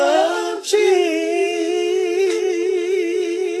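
A woman singing gospel a cappella, solo: a phrase ends just before a second in, she breathes, then holds one long note with vibrato to the end.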